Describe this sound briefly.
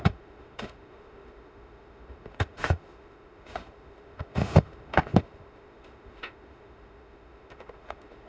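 Irregular sharp clicks and knocks as a laptop's plastic case parts and a screwdriver are handled and set down on a workbench during reassembly, with no motor running.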